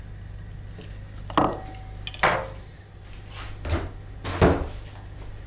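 A handful of sharp knocks and clatters of kitchen things being handled and set down on a wooden worktop, about a second apart, the loudest about two-thirds of the way in.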